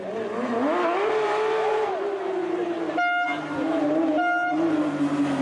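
Porsche 911 GT3 rally car's flat-six engine at high revs as it accelerates toward the camera. The pitch climbs over the first second or so, then holds high and eases gradually. Twice near the middle, a short steady horn-like tone cuts in.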